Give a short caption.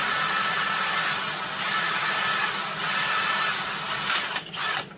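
Cordless drill boring into a metal pulley hub, the motor speeding up in three short spells.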